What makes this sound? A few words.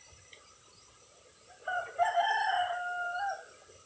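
rooster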